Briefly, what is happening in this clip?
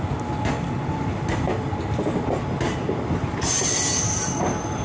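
Passenger coaches of the departing Gujarat Queen express rolling past, the wheels clicking irregularly over rail joints over a steady rumble.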